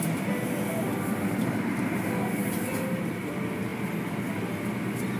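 Automatic tunnel car wash heard from inside the car: a steady noise of water spray and cloth wash strips rubbing and slapping over the glass and body, with a machinery hum underneath.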